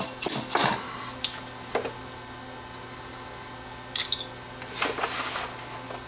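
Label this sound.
soldering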